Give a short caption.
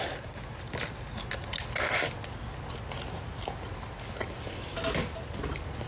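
A person chewing beef jerky: faint, scattered clicks and smacks of chewing, with a couple of short breathy sounds.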